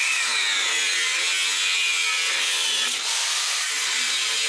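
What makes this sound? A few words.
angle grinder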